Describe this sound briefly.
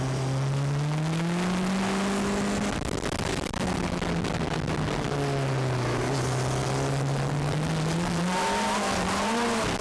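Onboard sound of a racing sidecar's engine run hard around a circuit. Its pitch climbs under acceleration and drops back sharply several times at gear changes and into bends, over a constant loud rush.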